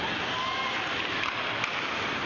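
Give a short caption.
Ice hockey rink sound: skates scraping on the ice with several sharp clacks of sticks and puck.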